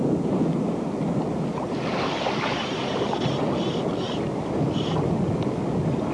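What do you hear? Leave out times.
Wind buffeting the microphone, with water washing and splashing against the boat's hull.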